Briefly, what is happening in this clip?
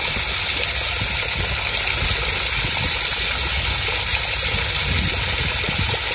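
Steady rush of water escaping from a 300 NB ERW steel pipe that has split along its long seam under hydrotest pressure, with a low rumble underneath.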